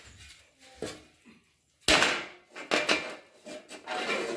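Metal grill stand knocking on a tiled floor and rubbing as it is wiped with a cloth: a sharp clank about two seconds in, the loudest sound, then irregular scraping and knocking.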